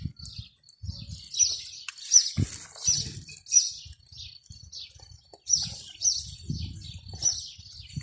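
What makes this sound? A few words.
bird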